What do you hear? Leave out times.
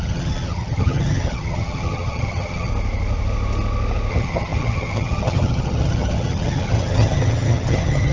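Honda Africa Twin motorcycle riding along a rough dirt road, its engine running steadily with its note rising and falling a few times, under a heavy low rumble of wind and road noise on the camera microphone.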